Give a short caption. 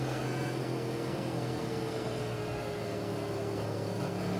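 Yamaha MT-10's crossplane inline-four engine running on the move under steady throttle.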